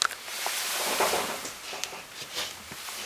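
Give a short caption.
Gakken New Block plastic toy figure being handled and turned by hand: a few sharp plastic clicks and knocks, with rubbing noise between them.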